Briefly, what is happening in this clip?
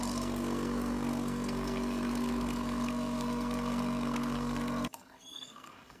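Sage espresso machine's pump buzzing steadily while it pulls an espresso shot.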